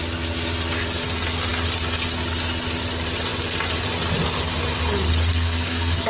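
Chopped onions frying in mustard oil in an aluminium kadhai, a steady sizzle with a few faint crackles.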